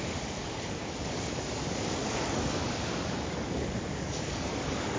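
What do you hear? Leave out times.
Surf breaking and washing up the beach in a steady rush, with wind buffeting the microphone and a few brief louder washes.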